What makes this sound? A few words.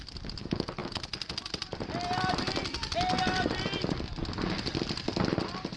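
paintball marker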